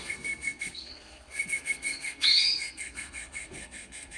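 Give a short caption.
Canary nestling about twelve days old begging while being hand-fed.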